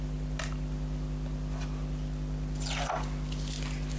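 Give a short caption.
Light clicks and taps of a plastic-handled embossing stylus and card stock being handled on a cutting mat.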